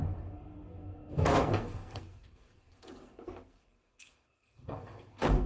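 ZREMB traction elevator stopping at a floor and setting off again: its motor hum dies away, a loud clunk comes about one and a half seconds in, then a near-silent pause. Another loud clunk comes near the end, and the motor hum starts again as the car heads down.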